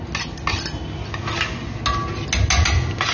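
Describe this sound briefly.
Wire whisk stirring thick yogurt raita in a stainless steel bowl, its wires clicking and scraping against the metal in a quick, irregular run of strokes.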